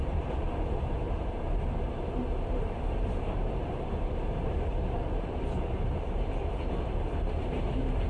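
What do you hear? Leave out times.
Passenger train running steadily, heard from inside the carriage: an even, low rumble.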